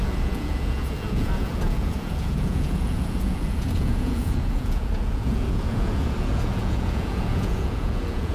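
Hong Kong double-decker tram running along its tracks, heard from on board: a steady low rumble with a brief knock about one and a half seconds in.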